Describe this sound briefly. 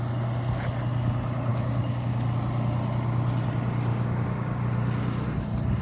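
A large vehicle's engine idling, a steady low hum under a noisy rumble.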